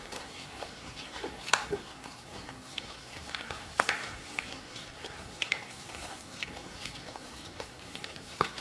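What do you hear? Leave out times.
Two dogs licking food off a plastic board.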